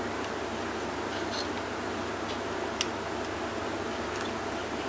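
Light clicks and handling noise from the metal struts and fittings of a 1928 Agfa Billy Record folding camera being turned in the hands, with one sharper click about three seconds in, over a steady background hiss.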